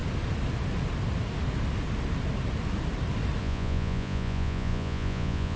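Steady rushing of whitewater rapids in a fast mountain river, an even noise that holds without a break.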